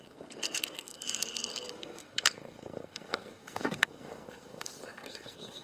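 A street cat eating dry kibble poured from a plastic container onto paving: kibble rattling and crunching, with plastic rustling and sharp clicks, the loudest about two and a half seconds in.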